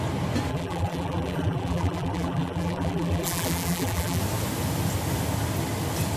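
Minced garlic hits hot oil in a stainless steel wok and starts sizzling about halfway through: a sudden loud hiss that keeps going. Underneath is a steady low rumble from the stove, with a few faint clicks from the ladle before the garlic goes in.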